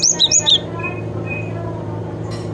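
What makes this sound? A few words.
tit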